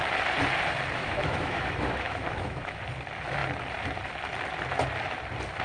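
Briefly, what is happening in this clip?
Crinkling and rustling of a flexible corrugated aluminium stovepipe being worked onto a metal flue pipe by hand, with a couple of light metal knocks.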